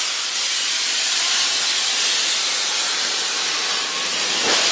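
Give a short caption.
Norfolk & Western J-class 611 steam locomotive blowing steam from its open cylinder cocks as it rolls slowly.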